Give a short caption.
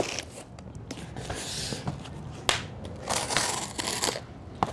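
Packing wrap and cardboard crinkling, tearing and rustling as a shipped steel plate is unwrapped by hand, in several uneven bursts with a few sharp clicks.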